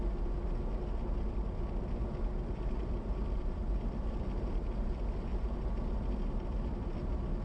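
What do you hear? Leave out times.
Steady road and engine noise of a car cruising on a paved two-lane highway, heard inside the cabin.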